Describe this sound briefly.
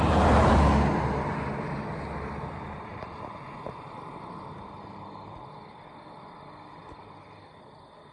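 A road vehicle passing by.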